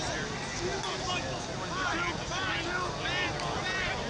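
Players and spectators shouting across an open playing field during a youth lacrosse game, distant and indistinct, with a couple of sharp knocks. A low rumble of wind runs on the microphone.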